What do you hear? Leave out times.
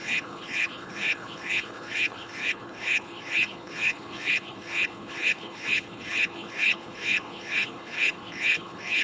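A male Oophaga histrionica 'Bahia Solano' poison dart frog giving its courtship call.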